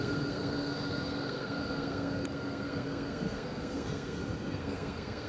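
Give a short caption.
Melbourne E-class tram departing.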